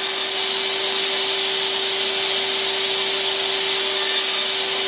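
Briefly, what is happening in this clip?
Table saw running steadily, a constant hum and whir that holds the same level throughout, with its blade set about a quarter inch high for cutting shallow dados.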